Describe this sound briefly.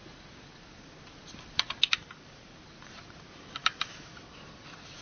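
Sharp clicks from the parts of a Walther PPQ M1 9mm pistol being handled.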